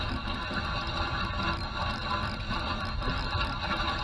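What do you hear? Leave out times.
Fishing reel cranked steadily, a dense whirring gear hum as the lure is retrieved.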